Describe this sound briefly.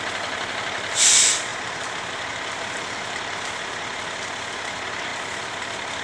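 A heavy truck engine running steadily.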